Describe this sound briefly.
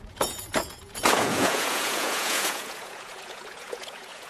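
A few clattering knocks.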